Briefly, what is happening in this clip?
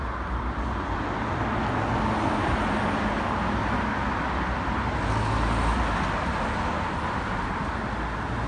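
Road traffic: cars driving past, engine and tyre noise swelling and fading over a continuous low rumble.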